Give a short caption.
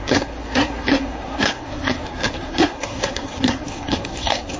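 Hard ice being bitten and chewed close to the microphone.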